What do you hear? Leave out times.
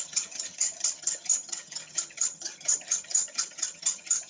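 Wire whisk beating curd in a stainless steel bowl.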